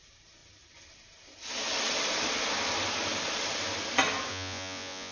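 Water poured into a hot steel kadai of rice and beetroot frying in oil: a sudden loud sizzle about a second in that slowly dies down. A sharp metal clink about three and a half seconds in.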